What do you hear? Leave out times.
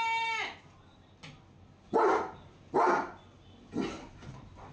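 German Shepherd barking: one bark.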